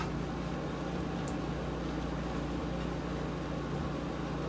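A 5,000 BTU window air conditioner running: a steady fan rush over a low hum, with a faint tick or two near the start.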